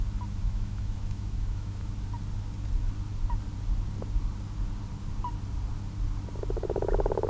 Malton, UK - frogs and toads ...
common frogs and common toads in a garden pond ... xlr sass on tripod to zoom h5 ... unattended time edited extended recording ... bird calls between 17:00 and 22:00 include ... tawny owl ... possible overflying moorhen ... plus the addition of a water pump ... half the pond is now covered with frog spawn ... the goldfish are in for a time of plenty ...
Yorkshire and the Humber, England, United Kingdom, 20 March 2022, ~23:00